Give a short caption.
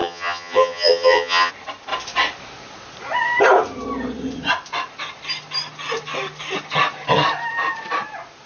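A dog barking indoors in irregular bouts.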